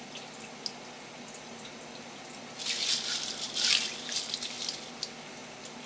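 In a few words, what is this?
water tap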